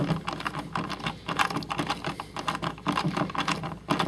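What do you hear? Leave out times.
A hand screwdriver driving the mounting screws of a new duplex outlet into an old-work electrical box.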